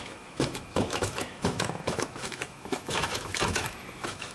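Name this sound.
battery shield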